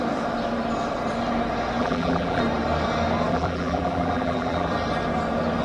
friedelstraße: hobrechtbrücke - public viewing
WM world championship 2010. people watching tv in the streets. germany wins 4:1 over england.
Berlin, Germany, 27 June